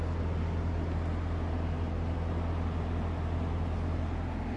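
Semi truck's diesel engine idling: a steady low hum with an even rushing noise over it.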